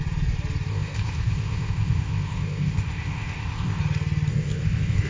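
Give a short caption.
A vehicle engine running steadily with a low, even hum.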